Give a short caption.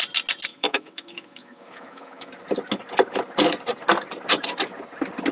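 Light metallic clicks and clinks of small carburetor parts and hand tools being handled, in quick irregular clusters.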